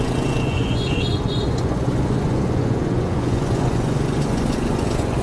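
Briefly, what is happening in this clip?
Small 50 cc motorbike engine of a homemade scrap-built mini car running steadily as the car drives along.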